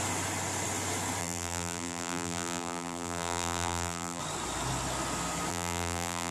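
Heavy diesel engine of a Caterpillar wheel loader running under load at a crawler bulldozer, a loud hiss over a low engine drone that changes pitch a few times.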